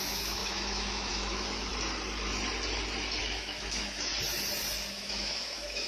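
Automatic cap assembly machine running: its vibratory bowl feeder hums steadily under a dense rattle of plastic caps moving through the feeder and along the assembly rails. Two short bursts of hiss break through, one near the start and one about four seconds in.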